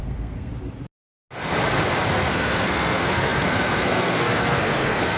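Floodwater rushing as a torrent through a yard and street, a loud, steady rush of water. Before it, a brief low rumble from inside a moving car cuts off about half a second in.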